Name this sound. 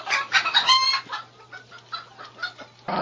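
chicken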